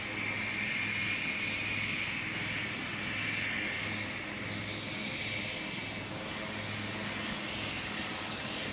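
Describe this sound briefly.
Turbine helicopter running on the ground.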